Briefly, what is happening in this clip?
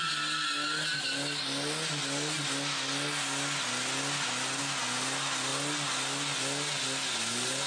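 A Volvo 700-series sedan doing a burnout: its engine revs up and down over and over while the spinning rear tyres give a steady high squeal.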